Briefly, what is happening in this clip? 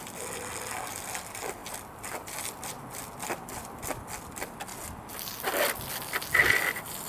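Garden hose spray hitting a WHILL Ri mobility scooter: a steady hiss of water with crackling spatter on the seat and body, and a few louder splashing bursts along the way.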